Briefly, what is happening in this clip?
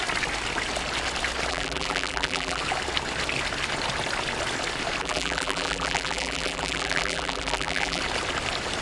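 Water fountain splashing, a steady, even rush of falling water.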